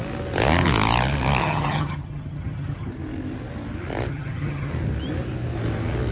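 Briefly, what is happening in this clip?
Motocross bike engines revving hard and backing off as riders pass on the dirt track. The pitch rises and falls again and again with throttle and gear changes.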